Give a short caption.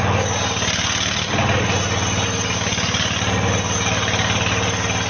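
Engine of a mobile circular-saw mill running steadily while the circular saw rips a mahogany log lengthwise, with a high hissing cutting sound.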